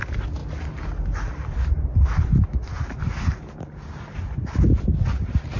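Footsteps on the ground beside the outdoor unit: several irregular steps with short scuffs and low thumps.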